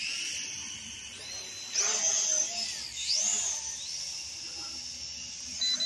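SHRC H6 quadcopter's propellers spinning up with a high whine. The whine gets louder as the drone lifts off about one and a half seconds in, swoops up in pitch once, then settles to a steady hover. A short beep comes near the end.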